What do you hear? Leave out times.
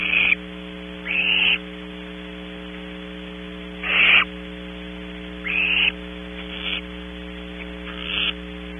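Barn owl owlets hissing.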